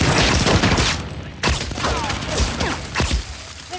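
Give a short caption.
Automatic gunfire.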